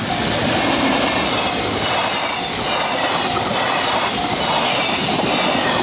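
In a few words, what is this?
level crossing bell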